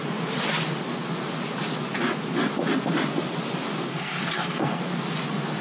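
Honeybees humming steadily around open hives, with short hissing puffs from a bee smoker's bellows. Several light knocks and clicks of equipment being handled come midway, and one sharp knock, the loudest sound, comes near the end.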